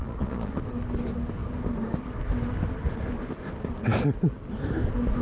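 Lectric XP 3.0 e-bike's rear hub motor whining on throttle in short on-and-off stretches while the bike is jogged alongside through deep sand. About three and a half seconds in, the rider gives a brief loud vocal sound.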